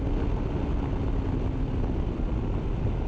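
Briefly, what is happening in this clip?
Motorcycle being ridden at road speed, heard from the bike itself: a steady mix of engine running and rushing wind.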